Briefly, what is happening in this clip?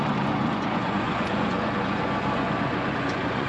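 Kubota compact tractor's diesel engine running under load while its rear rotary cutter chops through thick weeds and brush.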